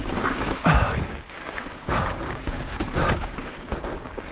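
Downhill mountain bike riding fast down a wet dirt jump trail: rough tyre and trail noise mixed with wind on the mic, surging about once a second.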